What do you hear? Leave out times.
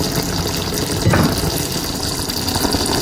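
Mushroom-and-onion gravy simmering in a frying pan, a faint steady bubbling.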